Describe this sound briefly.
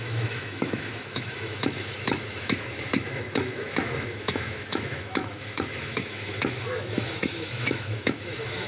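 Machete chopping along a wooden billet held upright.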